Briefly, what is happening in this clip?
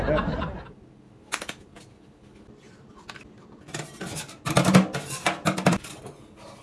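Cutlery clicking and scraping on a plate, in scattered sharp clicks.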